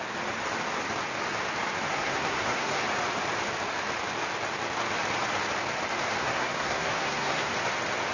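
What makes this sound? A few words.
firecrackers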